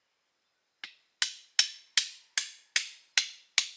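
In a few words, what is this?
wood striking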